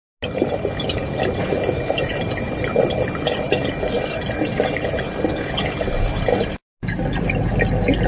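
Water trickling and dripping in a hydroponic tray, a steady patter of many small drops. It starts about half a second in and breaks off for a moment near the end before carrying on.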